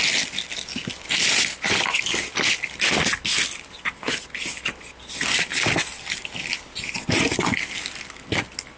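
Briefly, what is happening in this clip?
Cardboard carton and plastic bag rustling and crinkling as an ink bottle is unpacked by hand, in irregular bursts with a few sharp knocks of the bottle and box.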